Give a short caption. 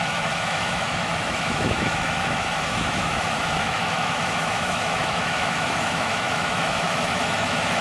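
New Holland CR 8080 combine harvester running and cutting soybeans, its engine and threshing machinery a steady drone with a thin high whine, growing louder as it draws nearer.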